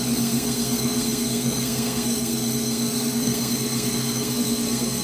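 Dell Precision T7500 workstation's cooling fans running flat out at a steady pitch, a constant hum with a faint high whine. They have been forced to full speed in software to bring down hot CPU temperatures.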